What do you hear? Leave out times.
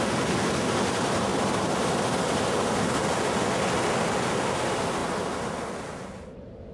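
Ocean surf breaking on the shore: a dense, steady wash of waves that swells and eases.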